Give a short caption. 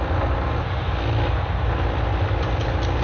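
Diesel engine of a forestry harvester running steadily as the machine works its crane and harvester head.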